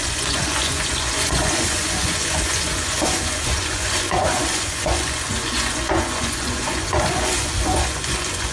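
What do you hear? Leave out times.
Ground pork with onion, garlic and ginger sizzling steadily in oil in a nonstick frying pan, stirred with a wooden spatula that scrapes and knocks against the pan at irregular moments.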